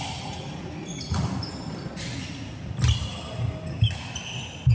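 Badminton rally: several sharp racket hits on the shuttlecock, heavy footfalls and lunges on the court floor, and short high squeaks of shoes.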